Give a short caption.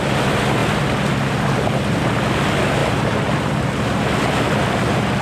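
Wind rushing over the microphone and water washing past the hull of a sailboat under way, with the steady low hum of its engine underneath.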